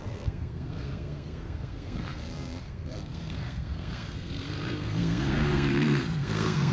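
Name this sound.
motorcycle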